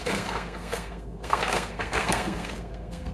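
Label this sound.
plastic packaging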